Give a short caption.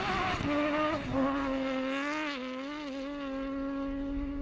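Rally car engines on a gravel stage.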